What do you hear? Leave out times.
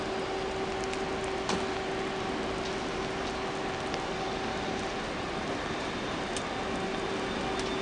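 EU160 (Newag Griffin) electric locomotive drawing a passenger train slowly into a station: a steady hum that grows slowly louder as it nears.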